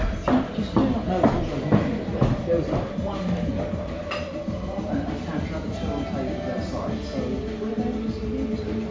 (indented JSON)
{
  "title": "Ventnor, Isle of Wight, UK - British bar sounds (John L Armstrong)",
  "date": "2014-05-05 13:00:00",
  "description": "Ventnor restaurant bar during local arts festival, customers chatting, ordering drinks and food. Waiters carrying food to dining tables.",
  "latitude": "50.59",
  "longitude": "-1.21",
  "altitude": "15",
  "timezone": "Europe/London"
}